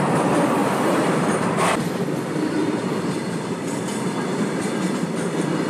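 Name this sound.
freight train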